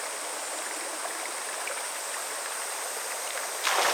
Imarichō, Imari, Saga, Japan - Water Scoop Earth Mills in Cool Shade
Traditional river fed clay mills at Imari (伊万里) Pottery Village. The chimes are a motion sensor triggered pottery bell tree that is installed next to the mills. Summer 2020.